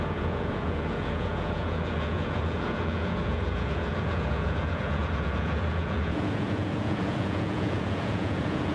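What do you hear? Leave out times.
Harbour tugboat diesel engines running hard under load, with the prop wash churning the water: a steady drone with several steady engine tones.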